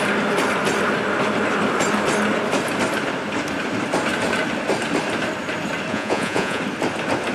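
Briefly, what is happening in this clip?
Train rolling past on the rails, its wheels clicking and clattering over the rail joints.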